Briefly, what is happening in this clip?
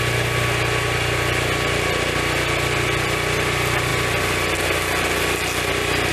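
Petrol engine of a swingblade sawmill running steadily at high speed, spinning the circular saw blade as the saw head travels along the rails.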